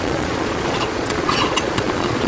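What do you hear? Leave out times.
Steady rush of a flowing stream.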